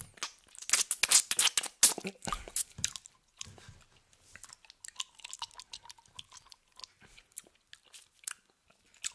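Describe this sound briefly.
Wet mouth sounds right at the microphone: licking and sucking on a lollipop, with sharp smacks and clicks of lips and tongue.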